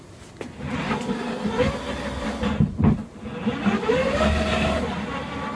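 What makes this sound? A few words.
gear motor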